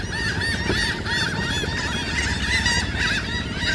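A flock of seabirds calling: many short rising-and-falling calls overlapping in a steady chatter.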